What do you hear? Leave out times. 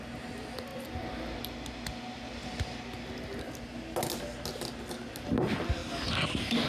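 Scattered small clicks and handling knocks.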